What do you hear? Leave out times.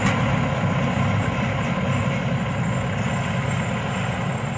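Farm tractor's diesel engine running steadily under load as it pulls a multi-row seed planter across a ploughed field.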